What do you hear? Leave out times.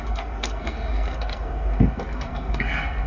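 Irregular small clicks and taps of hard plastic model-kit parts being handled and fitted together by hand, a few sharper knocks among them, over a low steady hum.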